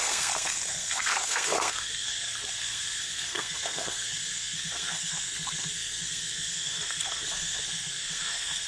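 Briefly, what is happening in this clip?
Light splashing and trickling water with scattered clicks, over a steady high-pitched background chorus.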